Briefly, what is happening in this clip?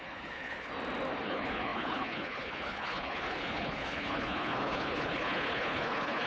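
Antonov An-124-100's four D-18T turbofan engines running on the runway.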